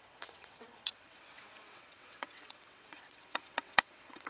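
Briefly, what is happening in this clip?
Metal spoon stirring sauce in a stone mortar.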